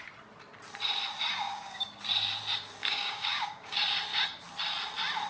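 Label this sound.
toy robot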